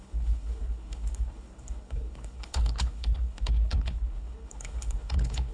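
Computer keyboard keystrokes in short, irregular clusters, some with a low thud from the desk.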